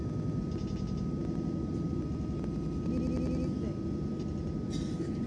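Steady low rumble of jet airliner cabin noise as the plane rolls along the runway after landing, heard from inside the cabin, with a thin steady whine running through it.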